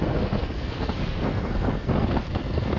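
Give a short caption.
Heavy wind buffeting on a helmet-mounted action camera's microphone while riding a motorcycle at speed, with the engine running underneath.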